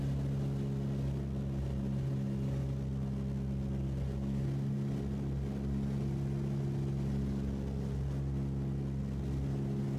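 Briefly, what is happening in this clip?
Douglas DC-3's twin radial piston engines droning steadily at climb power after takeoff, heard inside the cockpit.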